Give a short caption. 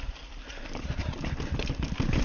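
Mountain bike rolling over a rough, rocky trail: a steady run of rattling knocks and clicks over a low rumble of wind on the microphone, easing off briefly a few times.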